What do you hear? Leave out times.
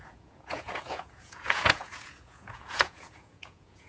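Magazine pages being handled and turned: soft paper rustles with a few sharper flicks.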